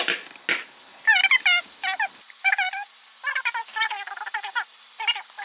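A couple of sharp knocks from a utensil against the pot, then a string of short, high-pitched wavering calls, several of them rising and falling in pitch.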